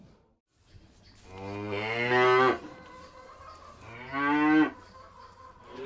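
Cow mooing three times: a long moo, then a shorter one, then a third that begins near the end.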